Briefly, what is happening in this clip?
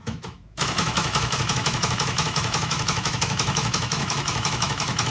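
Hermes Baby portable typewriter being typed on: long runs of rapid, evenly spaced key strikes, with a few louder single clacks between the first runs.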